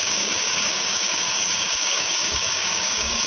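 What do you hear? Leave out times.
Chicken pieces sizzling in mustard oil and their own released juices in a pot over high heat, a steady hiss, as the water the meat gives off cooks away.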